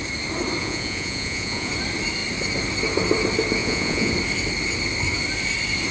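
Steady high-pitched chorus of insects droning without a break, in several unwavering tones.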